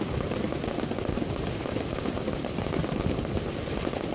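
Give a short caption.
Fireworks display going off in a dense, unbroken barrage of bangs and crackle from bursting aerial shells and ground pieces.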